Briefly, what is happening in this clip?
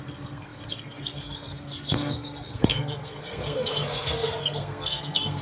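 Newly hatched chicks peeping: many short high cheeps overlapping one after another, over a steady low hum, with a few soft knocks.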